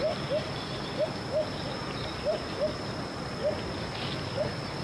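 Short, low chirping calls of a small animal, about a dozen at uneven intervals, each a quick rise and fall in pitch, over a steady high-pitched hum.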